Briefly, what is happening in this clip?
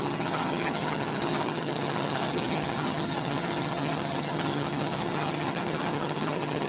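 Engine of a 2-in-1 concrete mixer and lift machine running steadily under power.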